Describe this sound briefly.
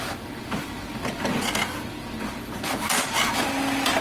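HP OfficeJet Pro 8210 inkjet printer printing a page in quiet mode, which the owner says makes less noise.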